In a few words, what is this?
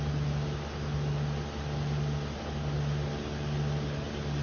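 airboat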